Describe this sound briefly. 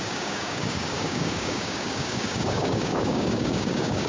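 Tumpak Sewu's tall curtain of waterfalls, a steady rush of falling water and spray.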